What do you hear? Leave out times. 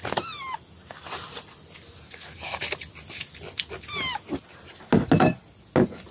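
A cat meowing: two short, high, falling meows.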